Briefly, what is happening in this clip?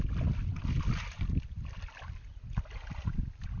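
Wind buffeting the microphone in uneven gusts, a low rumble, with light crackling rustles of grass stems brushing past as the camera moves along the path.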